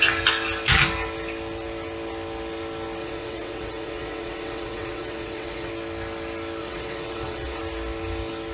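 Brief rustling and clicking as a small package of fishing swivels is handled, ending in one sharp click about a second in. After that there is only a steady faint electrical hum.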